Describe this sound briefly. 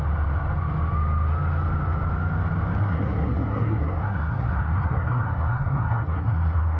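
602 Crate Modified's GM 602 small-block Chevrolet V8 running hard at racing speed, heard from inside the cockpit. The pitch rises in three long sweeps as the car accelerates onto the straights and drops back as it lifts into the turns.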